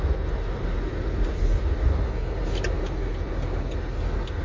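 A car driving, heard from inside the cabin: a steady low rumble of engine and road noise, with a few faint ticks in the second half.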